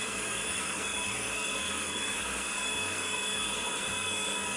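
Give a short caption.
Electric stand mixer running steadily, beating cake batter.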